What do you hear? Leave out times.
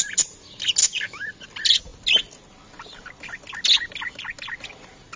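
Budgerigars chattering and warbling, a busy stream of short chirps and squawks.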